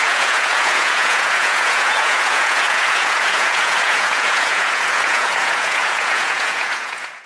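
Applause: a steady crowd of clapping that fades out near the end.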